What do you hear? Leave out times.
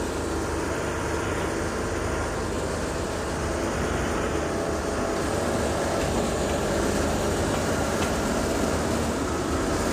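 Diesel engine of heavy road-building machinery running steadily, with a steady whine held over it.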